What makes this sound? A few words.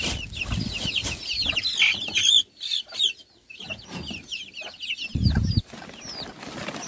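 chick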